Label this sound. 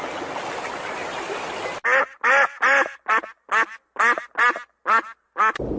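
horse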